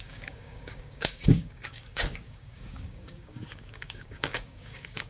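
Scattered light clicks and taps of adhesive tape and fabric being handled as a lining piece is taped in place, with one duller thump about one and a half seconds in.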